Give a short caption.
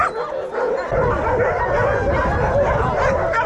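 A pack of harnessed sled-sport dogs barking, yipping and whining all at once, excited before a race start.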